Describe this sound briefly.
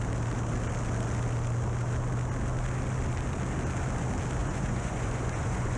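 Yamaha FJR1300's inline-four engine running at steady cruising speed, a constant low hum under loud wind and road rush on a bike-mounted action camera.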